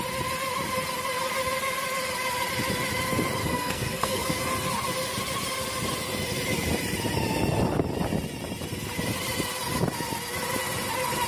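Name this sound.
ride-on toy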